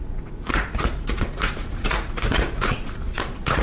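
Tarot cards being shuffled by hand: a run of quick, irregular card snaps and clicks, starting just under a second in.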